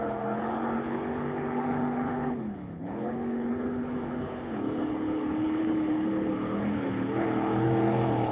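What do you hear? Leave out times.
A lifted mud truck's engine revving hard at high rpm as it churns through deep mud, its pitch repeatedly sagging under load and climbing again, with brief drops where the throttle lifts.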